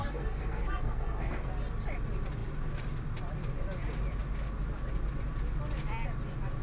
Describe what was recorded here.
from Laoxime Station to South Xizang Road Station, Binaural recording, Zoom H6+ Soundman OKM II